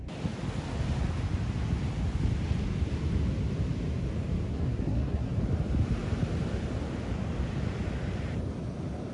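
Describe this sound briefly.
Ocean surf breaking and washing up on a sandy beach, a dense steady rush, with wind buffeting the microphone.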